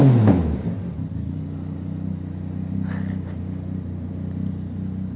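Yamaha MT-07's parallel-twin engine given a short rev at the start, then idling steadily.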